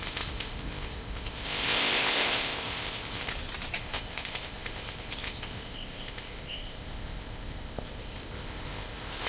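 Branches and leaves rustling faintly as sweet-leaf shoots are picked, with a louder rustle about one and a half seconds in and a sharp snap near the end. A faint steady high tone runs underneath.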